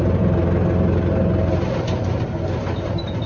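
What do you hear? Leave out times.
Electric grinding mill running with a steady low hum while it grinds dry lumps into powder.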